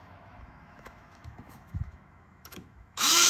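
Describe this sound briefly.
Cordless drill/driver running a short screw into the motorcycle's fairing panel.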